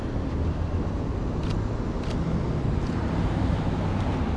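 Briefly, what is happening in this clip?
Street traffic.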